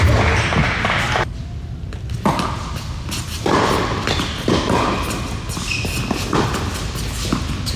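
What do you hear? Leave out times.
A tennis rally.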